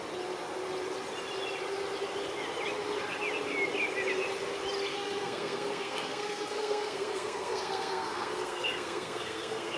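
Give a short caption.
Riverside ambience: a steady low hum under a faint wash of noise.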